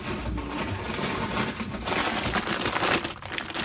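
Clear plastic bag of toy cars crinkling as it is handled, with a knock right at the start.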